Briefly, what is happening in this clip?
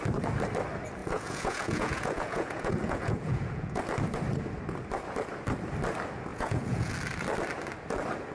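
Aerial fireworks going off in quick succession: a dense, unbroken string of bangs and pops from bursting shells, many overlapping.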